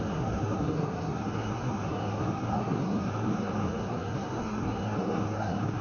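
R32 subway car running at speed through a tunnel: a loud, steady roar of wheels on rail and running gear, with a faint steady high whine. Heard from inside the moving car.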